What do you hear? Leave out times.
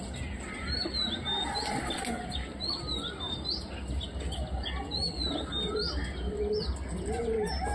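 Teddy pigeons cooing again and again in a wire aviary, broken by a few short flurries of wing flapping.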